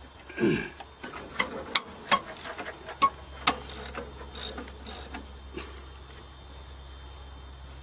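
A wrench clicking and clanking against the alternator bracket of an old car's engine as the loose, slipping fan belt is tightened: a short low knock about half a second in, then about a dozen sharp metal clicks over the next few seconds that die away. Crickets chirp in the background.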